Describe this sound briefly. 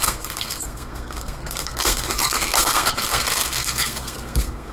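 A foil trading-card pack being crinkled and torn open in the hands, with the cards shuffled.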